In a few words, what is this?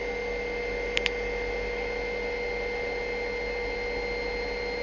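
helicopter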